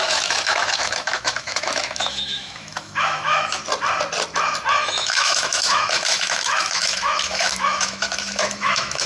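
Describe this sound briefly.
A puppy playing and mouthing at the ground.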